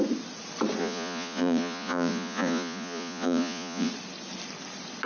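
Wooden spatula scraping and knocking against a nonstick frying pan as chopped green chillies are stirred in hot oil, about ten strokes roughly half a second apart, over a faint sizzle.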